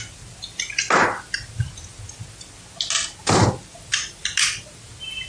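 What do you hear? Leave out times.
A knife blade cutting through a dry bar of soap.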